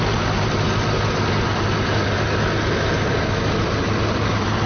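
Bus diesel engine idling: a steady low hum.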